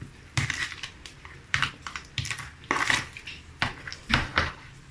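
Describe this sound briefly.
Metal fork stirring soft butter in a plastic tub: irregular clicks and short scrapes as the fork knocks and drags against the container's sides.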